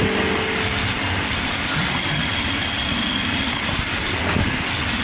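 Electric hollow-chisel mortising machine running, its motor giving a steady high whine over a grinding, scraping noise of the chisel working in wood.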